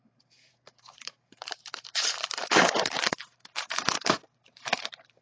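A trading card pack's wrapper being torn open and crinkled in the hands: a run of crackling, crumpling rustles, densest and loudest for about a second midway.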